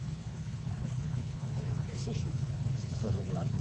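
A steady low motor-like rumble with faint voices behind it.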